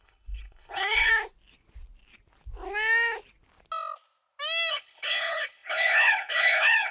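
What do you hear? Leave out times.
A cat meowing.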